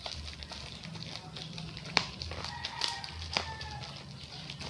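A rooster crowing faintly, one drawn-out call about three seconds in. Scattered light clicks and taps from the cardboard box and packaging being handled sound around it.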